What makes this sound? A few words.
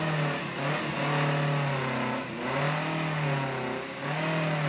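car engine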